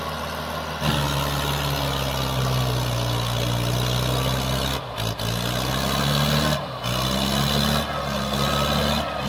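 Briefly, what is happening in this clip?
Mahindra Arjun Ultra tractor's diesel engine working under load as it pulls a heavily loaded sugarcane trolley.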